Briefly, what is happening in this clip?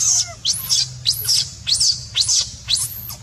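Baby macaque crying.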